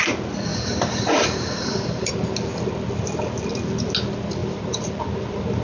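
A plastic cup being handled: a few light clicks and knocks at the start and a short rustle about a second in, then faint scattered ticks over quiet room tone.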